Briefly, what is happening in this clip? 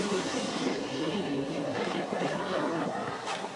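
A Sherp amphibious ATV's big low-pressure tyres churning through icy slush and water.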